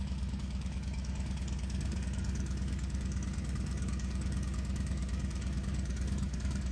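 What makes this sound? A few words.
motorcycle engine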